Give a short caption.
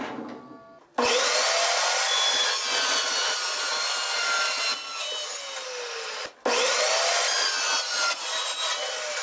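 Cold cut saw's toothed blade cutting through steel stock, sped up to double speed. It runs as a string of about six cuts, each starting abruptly after a brief break.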